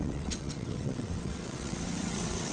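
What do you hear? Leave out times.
A motor vehicle's engine running steadily in a low hum.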